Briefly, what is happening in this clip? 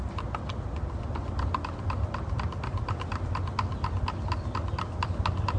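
Wooden craft stick stirring two-part clear casting resin in a plastic cup, clicking and scraping against the cup wall in quick, regular strokes.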